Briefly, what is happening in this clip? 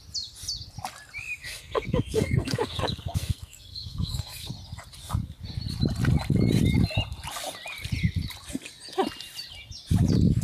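Small birds singing, with quick repeated high chirps all the way through.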